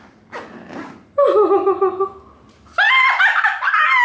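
A woman laughing with excitement: a couple of breathy gasps, then laughter, rising to a loud, high-pitched squeal from about halfway through.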